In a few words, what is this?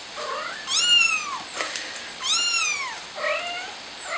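kitten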